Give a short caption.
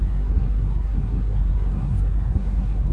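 Truck engine running steadily at cruising speed, heard from inside the cab, with a low hum under road and tyre noise.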